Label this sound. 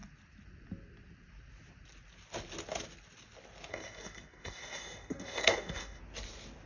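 cling wrap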